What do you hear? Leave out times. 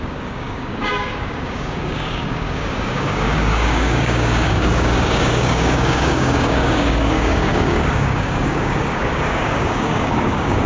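City street traffic.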